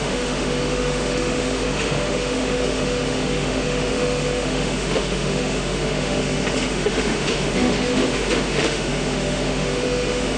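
Backhoe loader's diesel engine running steadily, with a few short sharp knocks of rubble scattered through it.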